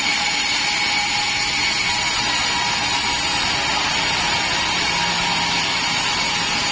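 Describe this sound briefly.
Band sawmill running, its blade sawing through a red meranti log: a steady mechanical whine with several high tones, at an even level throughout.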